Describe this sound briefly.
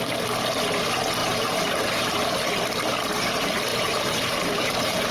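Water gushing steadily into the tub of a 1968 Kenmore 900 Series top-load washer as it fills, splashing onto the wet clothes.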